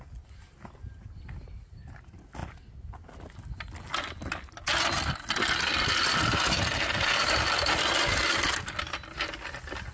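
A metal motorcycle lift jack dragged on its wheels across a gravel driveway. About four and a half seconds in, a loud rattling crunch starts and runs for about four seconds, after a few scattered footsteps on gravel.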